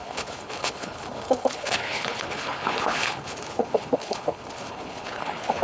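Chickens clucking in three short runs of low clucks, with a few sharp clicks in between.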